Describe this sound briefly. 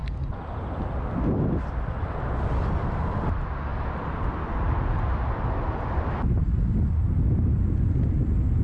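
Wind rushing over the microphone of a selfie-stick camera on a moving electric unicycle, mixed with road noise.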